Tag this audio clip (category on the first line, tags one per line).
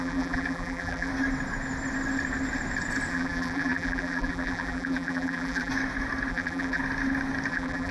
Soundscapes > Nature
raspberry-pi
phenological-recording
data-to-sound
natural-soundscape
Dendrophone
soundscape
nature
artistic-intervention
weather-data
modified-soundscape
sound-installation
alice-holt-forest
field-recording